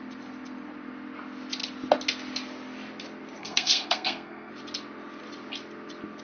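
A small dog's claws clicking and tapping on a hardwood floor as it scrambles about, in two quick clusters about one and a half and three and a half seconds in, over a faint steady hum.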